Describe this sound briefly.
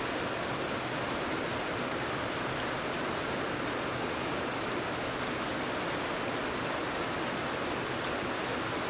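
Steady rushing noise of running water, like a stream.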